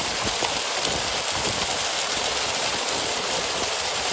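Dense, steady splashing of a mass of fish thrashing at the water's surface, crowded together in a closing net.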